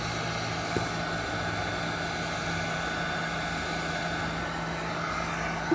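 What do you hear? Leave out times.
Handheld electric heat gun blowing steadily with a whine from its fan motor, shrinking heat-shrink tubing over a battery cable connection.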